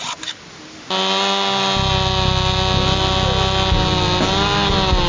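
A chainsaw running steadily at high revs. It starts about one and a half seconds in, after a few light clicks and rustles, and dips slightly in pitch a little past the middle.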